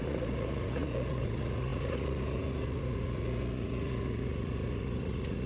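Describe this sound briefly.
Yamaha Riva scooter engine running under throttle as it is ridden off-road.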